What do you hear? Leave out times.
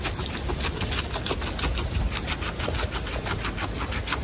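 Several guinea pigs munching fresh grass.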